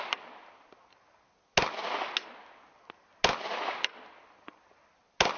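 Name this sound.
pistol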